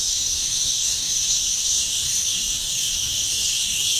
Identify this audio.
This was recorded in 2009 in a forest near Mulu in Sarawak, Malaysia (Borneo island).